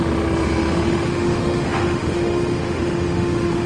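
Steady machinery drone with one constant hum and a low rumble, from the forklift, the idling catch trucks and the chicken-house fans running at a chicken catch.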